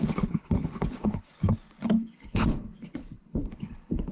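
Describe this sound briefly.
Irregular clicks, knocks and rubbing of plastic parts being handled and fitted into a washing machine's detergent dispenser and top panel.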